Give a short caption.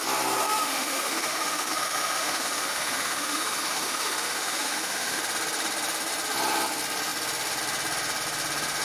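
Small electric chaff cutter running steadily while chopping dry straw, its motor and cutter giving a loud even hum with a steady high tone. A few brief louder moments stand out over the running noise.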